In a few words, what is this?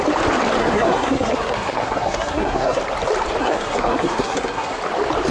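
river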